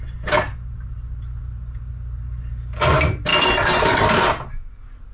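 Kitchen utensils and dishes being rummaged through: a single knock about half a second in, then a burst of clattering and metallic clinking from about three seconds in, with some high ringing. A low hum sits under the first three seconds.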